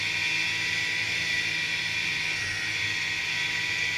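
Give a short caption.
Polaris Indy two-stroke snowmobile running along a trail at a steady cruise, its engine note rising and falling gently with the throttle, over a steady high hiss.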